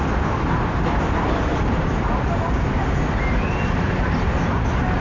Bus Station, Nova Gorica, Slovenia - The sounds of cars on the road
The recording was made on the bus station overlooking the road.